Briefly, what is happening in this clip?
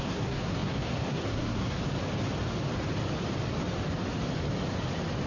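Small waterfalls and cascades rushing: white water pouring steadily over mossy travertine ledges into a fast stream.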